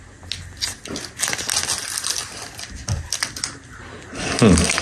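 A plastic candy-bar wrapper crinkling and tearing in scattered crackles as it is handled and opened. Near the end, a person hums a falling note, which is the loudest sound.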